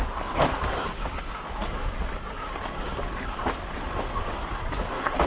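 Mountain bike rolling fast down a rough, rocky trail: a steady rumbling clatter of tyres and rattling bike parts over the ground, with a few sharper knocks.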